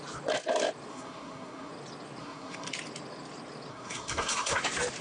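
Hands handling a tape-wrapped USB dimmer lead on a workbench: two short knocks about half a second in, then a run of small clicks and rustles near the end.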